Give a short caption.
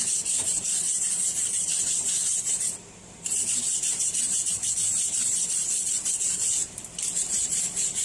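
Hand wire brush scrubbing a freshly MIG-welded stainless steel V-band flange and elbow, cleaning up the weld.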